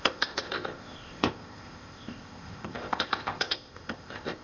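Metal clicks and clinks from hand work on a riding mower's deck pulley and its nut and bolt, with a quick run of clicks about three seconds in.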